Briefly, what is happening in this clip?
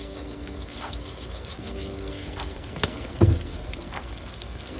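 Garlic noodles lightly crackling and pattering in a frying pan while being seasoned.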